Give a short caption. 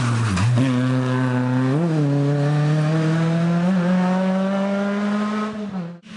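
Rally cars at racing speed, in several shots that break off abruptly: engines revving high and dropping repeatedly through gear changes and braking, with tyre squeal.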